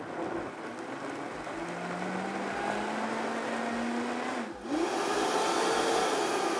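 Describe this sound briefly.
High-powered countertop blender pureeing grilled kabocha squash with water. The motor speeds up gradually, its whine climbing in pitch and loudness.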